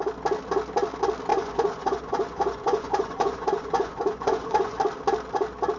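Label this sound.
Stirling engine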